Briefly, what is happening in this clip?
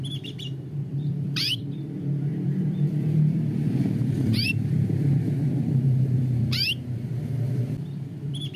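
Canary giving repeated 'cuit' call notes.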